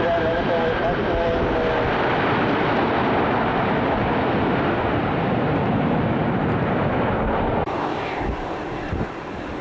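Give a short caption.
Continuous jet airliner engine noise, first from a Delta Airbus A321 moving along the airfield.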